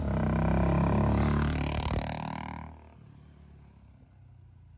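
Royal Enfield Classic 350's single-cylinder engine running through an aftermarket silencer as the motorcycle rides past, loud with the pitch sliding as it goes by. The loud exhaust note cuts off about three seconds in, leaving a faint steady traffic hum.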